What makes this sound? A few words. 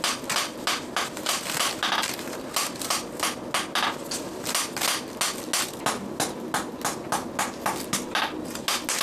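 hammer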